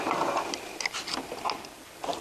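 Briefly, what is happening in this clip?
Plastic electrical connectors of a snowmobile power-up cable being handled and plugged together by hand.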